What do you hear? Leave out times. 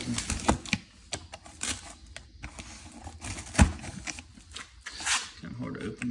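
A cardboard box being handled and opened: sharp knocks and clacks, with scraping, tearing and crinkling of cardboard and packing.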